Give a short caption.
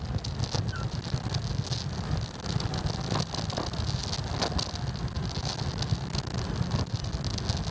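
Motorcycles and scooters moving slowly in dense city traffic: a steady low engine rumble from the riding motorcycle and the scooters packed around it.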